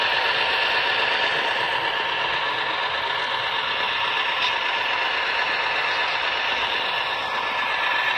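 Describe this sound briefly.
Model train running past close by: the steady mechanical whir and clatter of its diesel locomotives and loaded freight cars rolling along the track.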